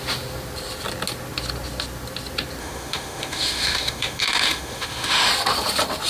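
Paper catalog page being handled and turned: faint scattered clicks and rustles, then a louder, crisp rustle about four and a half seconds in and more rustling near the end as the page is flipped.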